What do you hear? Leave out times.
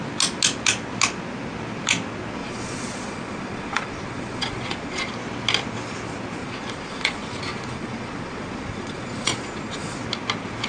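Sharp plastic clicks and taps from the opened plastic case of a DT266 clamp meter being handled.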